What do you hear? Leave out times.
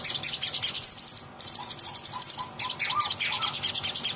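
Sogon sunbird (sogok ontong) singing: long runs of rapid, high-pitched twittering trills.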